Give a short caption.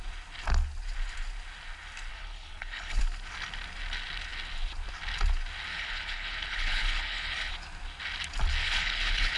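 Mountain bike descending a leaf-covered dirt trail, heard from a helmet-mounted camera: a steady rush of tyre and wind noise with low wind rumble on the microphone. Several sharp knocks come as the bike hits bumps.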